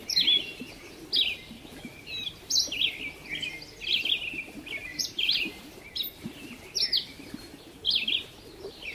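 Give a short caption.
Birds chirping.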